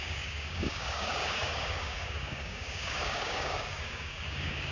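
Small waves washing and lapping onto a sandy shore, rising and easing. Wind buffets the microphone with a low rumble.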